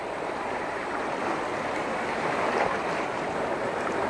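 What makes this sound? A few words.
sea waves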